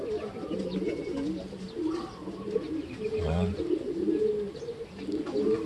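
Several racing pigeons cooing, their low coos overlapping one another.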